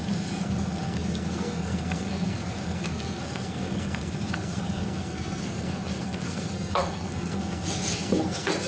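Thick tomato and dried-red-chilli momos chutney simmering and bubbling in oil in a frying pan over a low gas flame, a steady sizzle, with a light click near the end.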